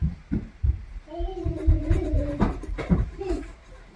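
A child humming softly, the pitch wavering up and down, over a few low knocks and rubbing of drawing on paper in the first second.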